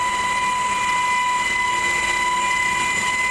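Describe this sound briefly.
Military helicopter cabin noise through an open side door: the steady whine of the engines and transmission over the rotor and air noise.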